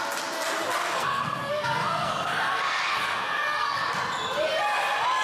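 Thuds of a football being kicked and bouncing on a sports-hall floor, under a crowd of children and adults shouting and cheering that echoes in the large hall. The shouting grows louder near the end.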